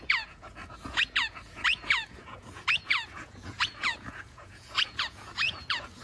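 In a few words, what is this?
squeaky toy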